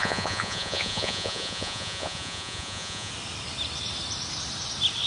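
Soft ambient noise fading down, with faint scattered ticks through it and a short high chirp near the end.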